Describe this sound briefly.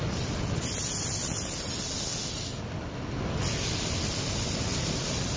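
Sandpaper held against a large wooden rolling pin spinning on a wood lathe: a steady hiss over the lathe's low running hum.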